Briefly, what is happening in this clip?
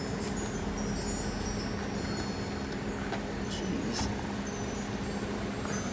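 Car engine idling steadily, heard from inside the cabin.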